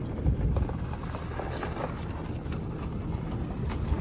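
Wheels and footsteps crunching on gravel over a low, steady rumble, with scattered small clicks.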